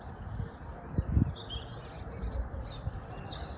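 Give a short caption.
A flock of goldfinches singing in the treetops: many quick high twittering chirps and trills, overlapping and continuous, with other birds mixed in. Low rumbles and thuds sound underneath.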